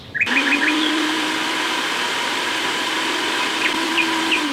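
Electric food processor motor running, chopping fresh mint, coriander and onion. It starts about half a second in with a quick rise in pitch, runs steadily, and winds down near the end.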